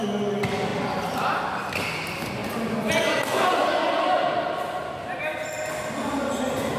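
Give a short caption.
Badminton rackets striking a shuttlecock during a rally: a series of sharp hits at uneven intervals, ringing in a large hall, over background voices.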